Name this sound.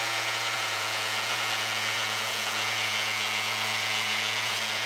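sander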